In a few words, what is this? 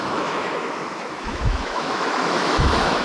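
waves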